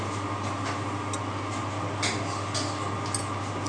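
A few scattered light clicks of a metal fork and spoon against a ceramic dish and plate as pineapple slices are lifted and laid down, over a steady low hum.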